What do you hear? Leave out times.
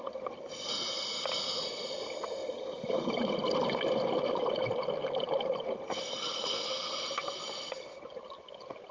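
Scuba diver breathing through a regulator underwater: a short hiss of air on each inhale.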